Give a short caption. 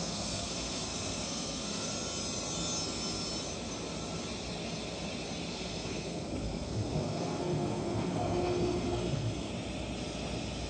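Workshop machinery running steadily: a constant loud mechanical rush with a faint high whine that comes and goes.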